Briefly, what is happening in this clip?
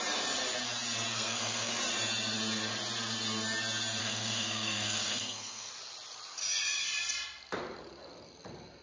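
Angle grinder grinding square steel tubing, dipping briefly as it is eased off the metal.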